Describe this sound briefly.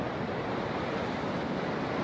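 Rough sea breaking against limestone sea cliffs: a loud, continuous wash of surf, with wind on the microphone.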